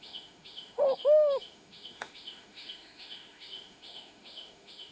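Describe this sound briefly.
Spotted doves fighting on the ground: wings flap and beat against each other in sharp claps.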